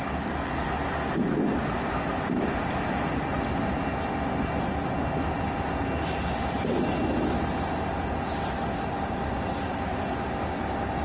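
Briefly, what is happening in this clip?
Norfolk Southern diesel locomotives rumbling slowly past in a rail yard.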